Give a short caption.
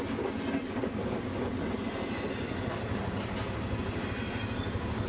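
A train rolling by: a steady, loud rumble and clatter of rail wheels.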